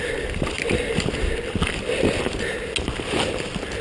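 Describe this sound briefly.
A hiker walking a dirt-and-rock trail: uneven footsteps and rustling of a backpack and gear close to the camera, with small scattered clicks.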